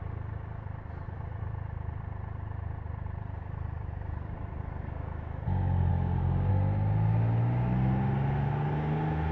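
2016 Triumph Trophy 1200SE's inline three-cylinder engine running on the move, with road and wind noise. About halfway through it gets suddenly louder and its pitch rises and falls with the throttle.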